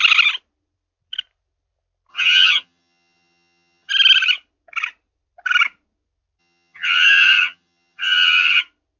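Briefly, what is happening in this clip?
Weasel calling.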